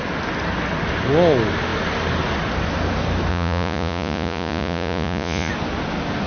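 Town street ambience: steady traffic noise with a car driving past, its low engine hum swelling in the middle. About a second in comes one short call that rises and then falls in pitch, and near the end a few sharp knocks.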